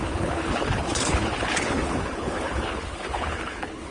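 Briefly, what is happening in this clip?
Specialized Stumpjumper mountain bike riding a dirt singletrack.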